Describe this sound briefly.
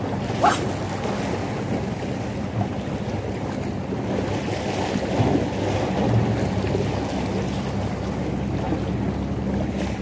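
Small waves washing against breakwater rocks and wind on the microphone, over a steady low hum.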